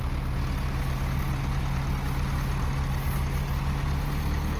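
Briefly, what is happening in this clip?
Tractor engines running steadily under load while ploughing.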